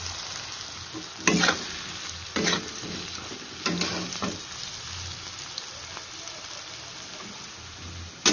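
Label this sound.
frying food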